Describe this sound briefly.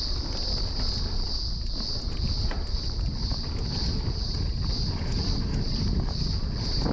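Mountain bike rolling fast down a dry dirt trail: wind buffeting the microphone and tyres rumbling over the dirt, with frequent small knocks and rattles from the bike.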